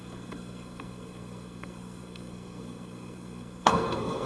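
A steady low hum with a few faint clicks, then about four seconds in a sudden loud rumble as skateboard wheels hit and roll down the sloping steel arch of a bridge.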